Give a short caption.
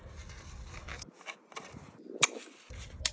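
Hand-work handling sounds from fitting an outdoor power socket: a run of small clicks, rattles and knocks from the plastic socket box, screws, screwdriver and cable.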